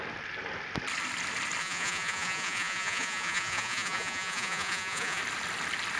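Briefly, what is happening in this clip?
Garden hose running, with water spraying from its nozzle onto grass and soil in a steady hiss.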